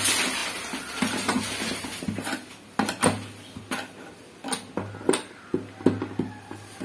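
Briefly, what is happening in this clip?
Metal tip of a screwdriver-style mains tester clicking and scraping in the holes of an extension board's plastic sockets: a run of irregular small clicks and knocks as it is poked from hole to hole.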